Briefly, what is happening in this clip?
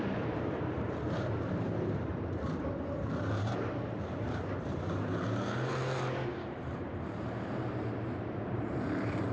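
A monster truck engine revving hard, its pitch rising and falling again and again as the truck spins and drives over wrecked cars. A few sharp knocks are heard along the way.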